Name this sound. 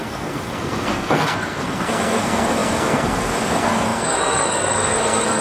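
sawmill machinery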